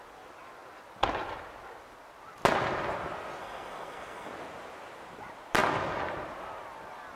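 Aerial firework shells bursting overhead: four sharp bangs, each trailing off in a long fading echo.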